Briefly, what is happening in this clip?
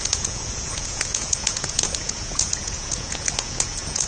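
Small wood campfire crackling.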